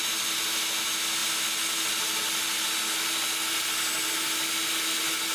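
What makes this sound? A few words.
cordless drill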